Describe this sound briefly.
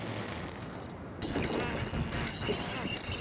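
Fishing reel at work, its mechanism whirring and clicking.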